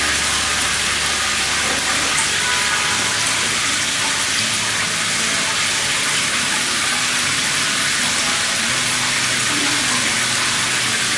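Rainfall top shower head of a shower panel spraying water in many thin streams. The flow comes on suddenly right at the start and then runs steadily.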